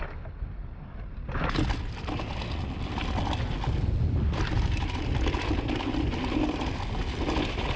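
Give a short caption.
Downhill mountain bike descending dry dirt and rock: the tyres roll and rattle over the ground and wind buffets the camera microphone, growing louder as the bike gathers speed.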